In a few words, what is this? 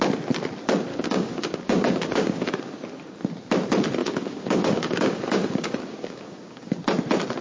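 fireworks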